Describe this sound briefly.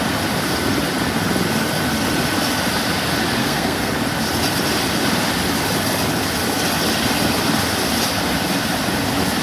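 Airbus EC135 rescue helicopter's twin turbine engines and rotor running steadily on the ground after landing, a constant rush with a thin, steady high whine.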